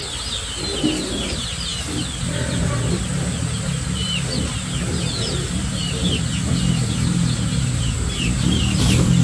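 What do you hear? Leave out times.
Farmyard ambience of many small birds chirping in quick short notes, with chickens clucking now and then.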